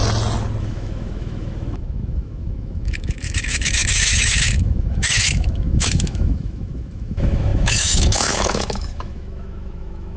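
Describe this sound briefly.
A car tyre rolling slowly over brittle things and crushing them, in a few separate takes.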